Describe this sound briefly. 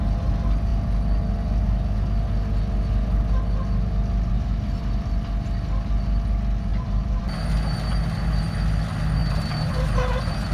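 Diesel engines of a HAMM single-drum road roller and a small crawler dozer running steadily at work.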